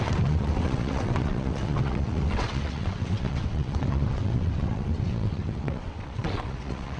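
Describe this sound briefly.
Severe storm wind buffeting the microphone: a loud, continuous low rumble that swells and eases with the gusts.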